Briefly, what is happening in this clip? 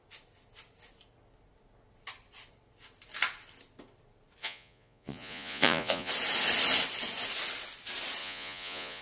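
Water from a kitchen tap running in three short spurts.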